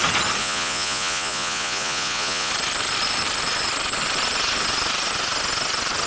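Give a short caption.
Electric demolition hammer (breaker) chiselling out concrete at a bridge expansion joint, a steady rapid hammering that runs on without a break.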